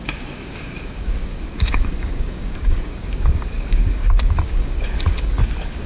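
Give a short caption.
Low wind rumble on the camera microphone.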